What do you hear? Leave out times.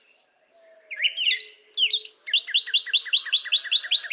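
Northern cardinal singing: six repeated songs, each a few sharp slurred notes running into a fast trill of repeated whistled notes, with a short pause between songs.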